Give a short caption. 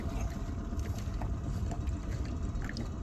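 Low rumbling wind noise on the microphone over open water, with a faint steady motor hum underneath and a few light knocks.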